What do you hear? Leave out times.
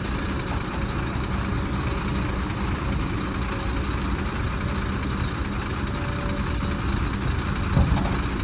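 Heavy diesel construction machinery running.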